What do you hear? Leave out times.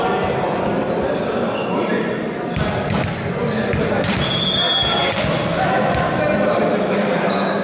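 Voices calling and shouting in an echoing sports hall during a break between volleyball rallies, with scattered sharp knocks of a volleyball bouncing on the floor.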